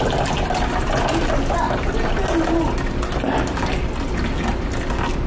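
Just-boiled water being poured into a steel bowl of cornstarch slurry to cook it into pap, a steady pouring splash with scattered light clicks.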